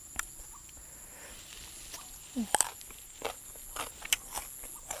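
A person chewing food close to the microphone: a scatter of sharp crunches and mouth clicks, with a brief hum about two and a half seconds in.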